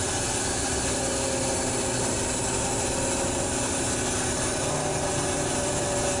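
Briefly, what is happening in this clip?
Steady drone of a fishing boat's engine and hydraulic hauling gear running, heard from inside the wheelhouse, with several held tones.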